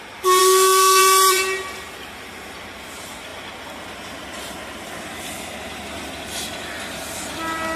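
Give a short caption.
Steam locomotive whistle blowing on departure.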